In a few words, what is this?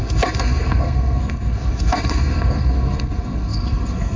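tennis racket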